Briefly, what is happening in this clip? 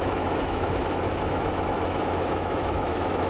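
Class 33 diesel locomotive hauling a passenger train past, its Sulzer engine running steadily with a deep low hum, and the coaches rolling along the track.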